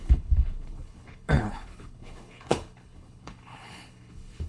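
A computer keyboard being handled and set down on a desk: a couple of dull thuds early on, then a few sparse light clicks. A short vocal sound comes about one and a half seconds in.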